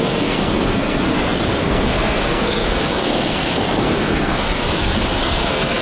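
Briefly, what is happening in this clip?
Waterfall spray pouring onto the rocks and sea right beside the kayak, with surf churning around the hull.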